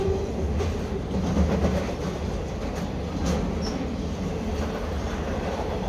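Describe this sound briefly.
Norfolk Southern intermodal freight train's container and trailer cars rolling over a steel deck girder bridge, a steady rumble broken by irregular clicks and clacks as the wheels pass the rail joints.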